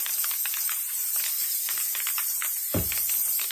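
Aerosol can of spray adhesive spraying in a steady hiss with a crackle of small clicks, coating a wooden cutout inside a cardboard box. There is a soft low bump about two and a half seconds in.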